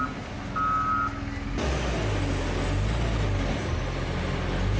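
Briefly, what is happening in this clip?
JCB wheel loader's diesel engine running under work.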